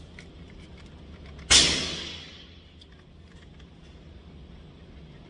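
A single unsuppressed 9mm shot from an AP5-P pistol about a second in, a sharp crack with a short reverberant tail off the range walls.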